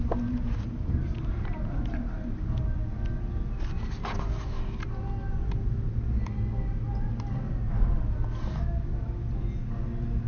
reading poem Pošast ali Metulj? (Mostru o pavea?) by Pier Paolo Pasolini
Ljubljana, Slovenia, 2 July 2015, 18:19